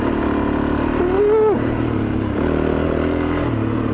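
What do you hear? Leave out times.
Suzuki DR-Z400 single-cylinder four-stroke engine running while being ridden on a dirt trail, its pitch stepping up and down with throttle and gear changes, over wind rush on the rider's camera microphone.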